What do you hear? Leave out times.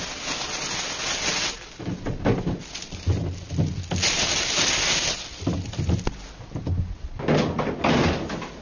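Fruit and plastic basket organizers being handled in a refrigerator's pull-out crisper drawer: rustling and light knocks.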